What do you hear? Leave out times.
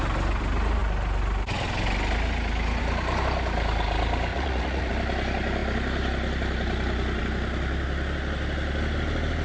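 First-generation Dodge pickup's 12-valve Cummins 5.9-litre inline-six turbo diesel running steadily as the truck creeps over dirt mounds and holes.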